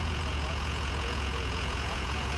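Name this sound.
truck engine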